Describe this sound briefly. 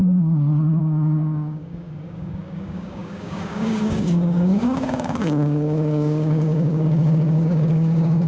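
Rally cars at full throttle on a gravel stage, one after another: engines held at high revs with quick gear changes, the pitch dropping sharply as each car goes by.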